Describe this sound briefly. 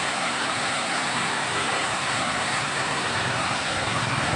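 Small waterfall cascading over smooth rock ledges: a steady rushing splash of falling water.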